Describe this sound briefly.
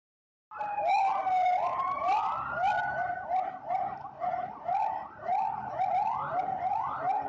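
Police vehicle sirens sounding, several at once, in repeated rising wails and fast yelps.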